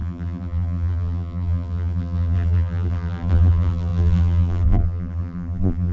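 Six-seat detachable chairlift running, heard from the chair: a steady low rumble of the haul rope and grip that swells about three and a half seconds in, with a few sharp clacks, the loudest near five seconds in, as the chair passes over a tower's sheaves.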